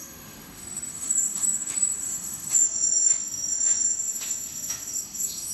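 London Underground Northern line 1995 Stock train coming into the platform. There is a steady high-pitched squeal with a rising sweep near the end, and regular wheel clacks about every half second over a low rumble.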